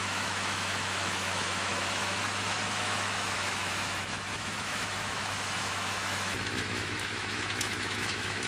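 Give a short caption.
Avant compact loader's Kubota diesel engine running steadily under load while its snow blower attachment throws snow.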